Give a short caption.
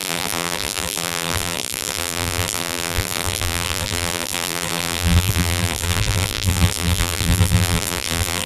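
Small wood campfire crackling, with irregular sharp pops and snaps.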